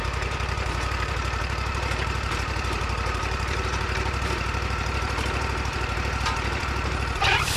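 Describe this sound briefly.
Wood-Mizer LT40 band sawmill.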